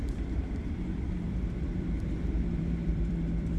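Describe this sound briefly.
Cabin noise of a jet airliner taxiing after landing: a steady low rumble from the idling engines and the rolling wheels.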